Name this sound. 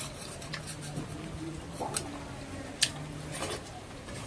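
rooster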